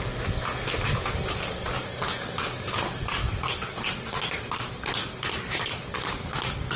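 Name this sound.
hooves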